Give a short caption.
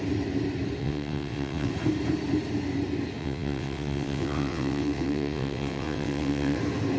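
Electric trains moving through a station.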